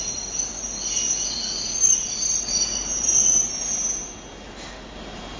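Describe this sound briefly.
Izuhakone Railway 7000 series electric train's steel wheels squealing on the rails as it passes.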